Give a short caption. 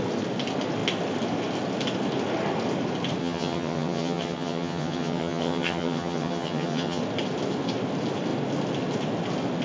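Heavy rain falling steadily: a dense, even hiss with many sharp drop hits scattered through it.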